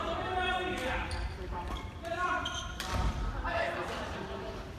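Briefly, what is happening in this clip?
Badminton rally: irregular sharp smacks of rackets hitting the shuttlecock, echoing in a large sports hall, over people talking.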